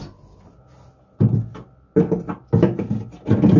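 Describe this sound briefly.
Refrigerator drawers and shelves being handled and slid in and out, in several separate bursts of sliding and knocking.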